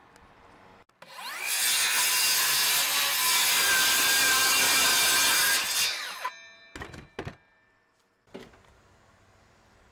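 Circular saw spinning up about a second in, cutting through an OSB board for about five seconds, then winding down with a falling whine. Two sharp knocks follow.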